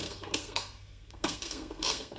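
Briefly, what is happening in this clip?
Metal hardware clinking and knocking on a snowmobile tunnel.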